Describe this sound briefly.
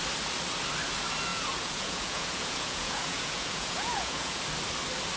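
Waterfall cascading over rock into a pool, a steady rush of water.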